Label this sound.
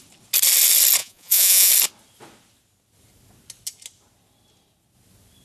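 power ratchet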